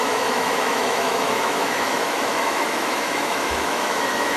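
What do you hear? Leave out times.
Handheld hair dryer with a concentrator nozzle attachment running steadily, a strong rush of air with a faint whine in it, used to blow wet acrylic pour paint across a canvas.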